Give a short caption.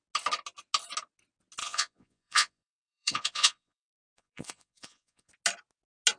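Metal tools and tool holders handled and set down on a stainless steel shelf and tool rail: a long irregular run of sharp clicks and clanks.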